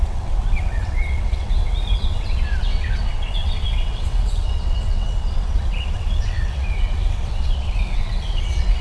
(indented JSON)
{
  "title": "Berlin, Buch, Mittelbruch / Torfstich - wetland, nature reserve",
  "date": "2020-06-19 07:00:00",
  "description": "07:00 Berlin, Buch, Mittelbruch / Torfstich 1",
  "latitude": "52.65",
  "longitude": "13.50",
  "altitude": "55",
  "timezone": "Europe/Berlin"
}